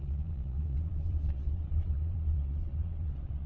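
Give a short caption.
Steady low rumble of a pickup truck's engine and tyres heard from inside the cab while driving on a snowy road.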